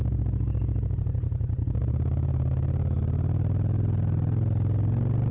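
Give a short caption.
Yamaha MT-07 (FZ-07) 689 cc parallel-twin engine idling steadily, recorded raw without wind noise.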